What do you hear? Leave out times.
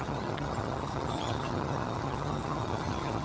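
Outdoor woodland ambience.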